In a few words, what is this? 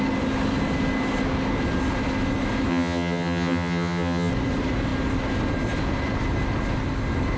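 combine harvester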